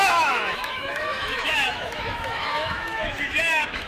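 Men shouting during a boxing bout, loud yelled calls from ringside. The loudest bursts come right at the start, again just under two seconds in and near the end.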